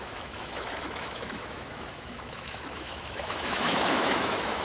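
Sea waves washing onto a shore, with one wave breaking and swelling up about three and a half seconds in, loudest just after four seconds.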